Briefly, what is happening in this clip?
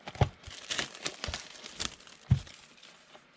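A 2019 Donruss football trading-card box being handled and a foil card pack torn open by hand.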